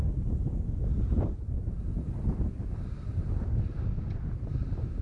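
Wind blowing across the camera microphone, loud and low-pitched.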